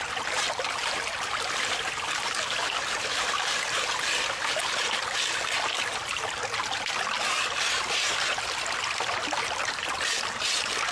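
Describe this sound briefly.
Creek water running steadily through a bazooka gold sluice, with a few brief sharper sounds as cobble and gravel are worked into it.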